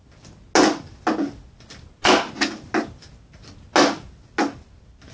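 Plastic water bottle being flipped onto a wooden dresser top. There are three sharp knocks about a second and a half apart, the middle one the loudest, and each is followed by a lighter knock as the bottle bounces or tips over instead of landing upright.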